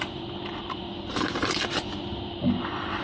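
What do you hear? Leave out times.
Paper rustling and light clicks as a folded banknote is pushed into an NV10USB+ note acceptor's bezel.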